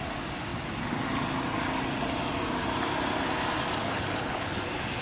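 A steady low rumble, like a motor vehicle going by, that swells in the middle, over light splashing of macaques shifting about in a shallow basin of water.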